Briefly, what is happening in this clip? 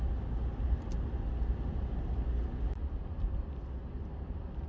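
Car cabin noise while driving at road speed.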